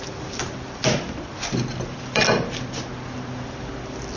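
A few sharp clacks of kitchen utensils handled on a plastic cutting board, the loudest about a second in and a quick double clack a little later.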